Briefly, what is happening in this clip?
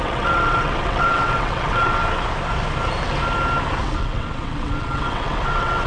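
Backup alarm beeping in a steady, regular rhythm over a semi-truck's diesel engine running as it reverses.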